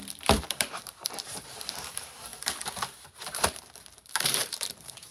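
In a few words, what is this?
foil balloon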